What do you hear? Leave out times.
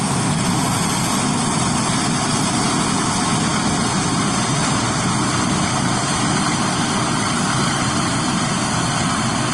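Case IH 2388 Axial-Flow combine running as it harvests corn: a steady engine and machinery noise that slowly fades as the combine moves away.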